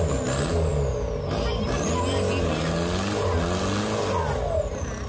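Off-road pickup's engine revving hard again and again, its pitch rising and falling in swells about once a second as the truck strains to climb a muddy dirt mound.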